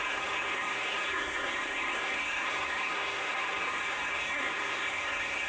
periodic watering of the surface, near village Pesch, at the edge of Garzweiler II coal mining, probably to prevent dust or to compact the soil befor excavating.
(tech: SD702, Audio Technica BP4025)
Erkelenz, Germany